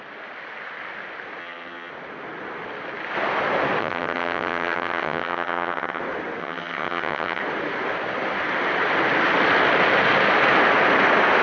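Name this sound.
ocean waves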